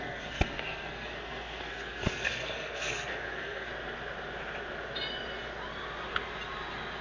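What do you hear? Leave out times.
Handheld EMF meter beeping.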